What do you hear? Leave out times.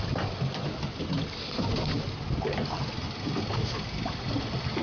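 Water and wind noise aboard a small boat at sea.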